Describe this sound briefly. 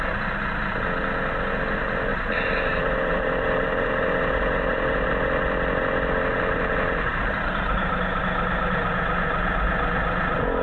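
Radio-controlled model truck running with a steady engine-like hum.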